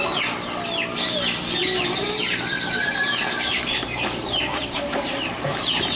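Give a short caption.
Many birds chirping in a dense, continuous chorus of short, high calls that slide downward, with chickens clucking lower down.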